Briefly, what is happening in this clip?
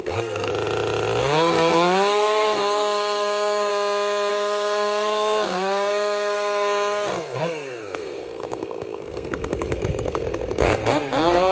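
Stihl gas chainsaw bucking a white oak log: it revs up and runs at a steady full throttle through a cut, drops back to a rough idle.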